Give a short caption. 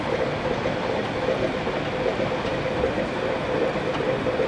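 Small saddle-tank steam locomotive moving slowly: a steady hiss and rumble, with no distinct exhaust beats.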